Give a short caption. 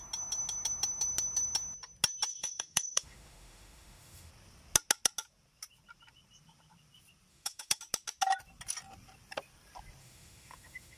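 Runs of sharp metallic clicks and clinks from tools and loose parts as a pressure washer pump's crankcase is dismantled, in several quick bursts with pauses between.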